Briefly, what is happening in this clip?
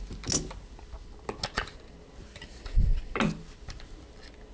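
Hard clear plastic card case being handled and opened: a series of short plastic clicks and taps.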